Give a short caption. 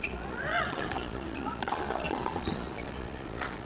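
A few sharp, scattered knocks of a tennis ball on a hard court.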